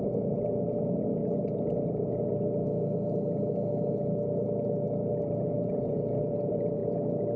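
Underwater scooter's electric motor and propeller running at a steady speed, heard underwater as a constant hum with one unchanging tone.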